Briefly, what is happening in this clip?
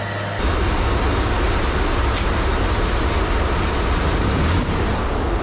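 Steady, even drone of a C-130 transport's propeller engines.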